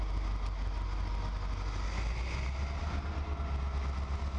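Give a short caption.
TCDD DE 22000-class diesel-electric locomotive passing through a station at speed with a passenger train, its horn sounding.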